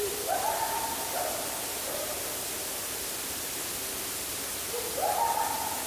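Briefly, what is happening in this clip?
Owl hooting: a run of short low hoots.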